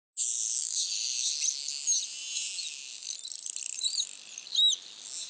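Dolphins whistling and clicking underwater: high, rising-and-falling whistles mixed with a fizz of rapid clicks. The loudest whistle comes about four and a half seconds in. The sound fades out shortly before the end.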